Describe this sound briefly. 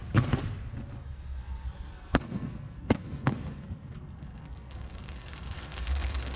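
Aerial fireworks going off: sharp bangs of bursting shells at irregular intervals over a low rumble.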